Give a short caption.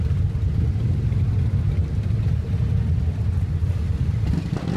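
Several classic motorcycle engines idling together at close range, a steady deep rumble with fast even pulsing.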